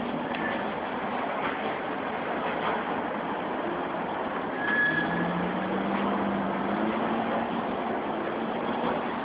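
Steady rushing background noise from traffic, with a vehicle's low engine hum starting about four and a half seconds in and holding for a few seconds.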